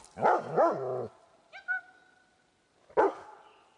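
White shepherd dog barking: a sharp bark, two drawn-out barks, a short whine, then another sharp bark a little after three seconds in.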